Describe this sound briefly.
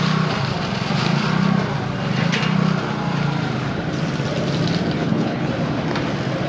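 A small engine running steadily with a low, gently pulsing hum. Plastic shopping bags rustle and click a couple of times as they are set into a wire bicycle basket.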